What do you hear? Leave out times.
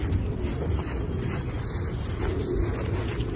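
Outdoor wind rumbling on the microphone, mixed with the soft rustle of footsteps through long grass.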